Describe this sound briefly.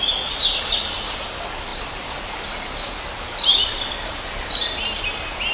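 Birds calling with short, high-pitched notes in quick clusters over the steady rush of water flowing over rocks in a forest stream.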